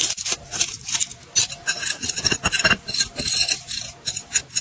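Metal tongs gripping a freshly cast silver farm tool and dragging it out of a sand mould: irregular scraping of sand with sharp metallic clicks and clinks, two of them louder, about a second and a half and three seconds in.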